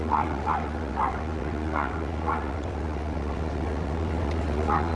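A dog barking in short yaps, five in quick succession and then two more near the end, over the steady low running of the narrowboat's engine.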